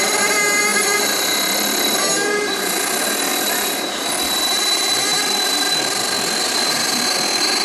Lyon, Passage de l'Argue, Larseneur Orchestra